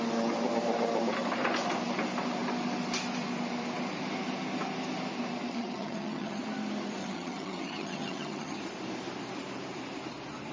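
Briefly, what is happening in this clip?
Doosan excavator's diesel engine running steadily under load as it drags a stripped excavator undercarriage across the ground.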